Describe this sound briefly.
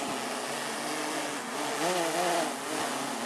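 Propellers of DJI quadcopter drones, a Mavic 3 and an Air 2S, running with a steady buzzing hum.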